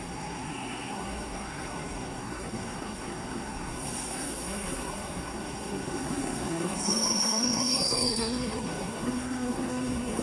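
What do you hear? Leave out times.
Madrid Metro train running through the station: a steady rumble.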